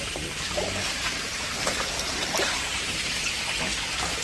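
Water trickling and splashing steadily into a koi tank from its inflow pipework, with a few sharper splashes scattered through.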